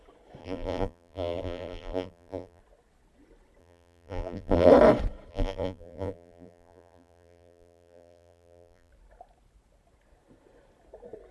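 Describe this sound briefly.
Muffled underwater water noise picked up by a camera in a waterproof housing, broken by three loud bursts of sloshing water.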